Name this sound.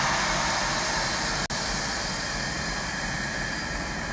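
diesel locomotive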